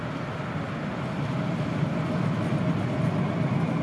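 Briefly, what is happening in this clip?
Trams running past on their rails.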